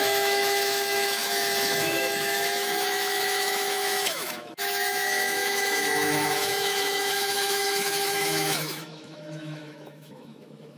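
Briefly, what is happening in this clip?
Bench mini metal lathe machining a small brass sprocket. A low rumbling comes first.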